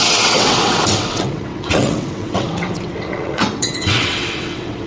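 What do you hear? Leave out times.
KIS XENA-I single-stroke tablet press cycling.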